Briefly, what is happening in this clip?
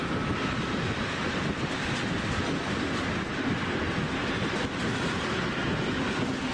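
Train running on a branch line, heard from an open carriage window: steady rumble of wheels on the rails with clickety-clack.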